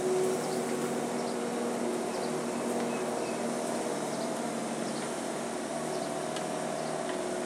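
Bobcat skid steer loader's engine running as it works, a steady hum whose pitch shifts up and down, over constant noise, with a few light ticks here and there.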